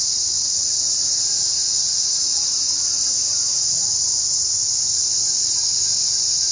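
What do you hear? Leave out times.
A steady, high-pitched insect chorus, droning without a break.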